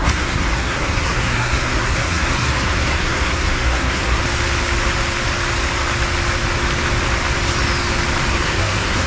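Steady rushing outdoor noise, even and unbroken, with a faint steady hum beneath it and a few faint clicks.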